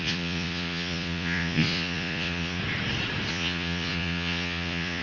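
Outdoor ambience beside still floodwater: a steady low background rumble, with a few short, rapid chirring trills from small creatures. A single sharp thump about two seconds in.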